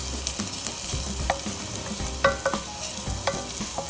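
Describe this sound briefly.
Chopped garlic sizzling steadily in hot oil in a metal pot, stirred with a wooden spatula, with occasional short sharp ticks.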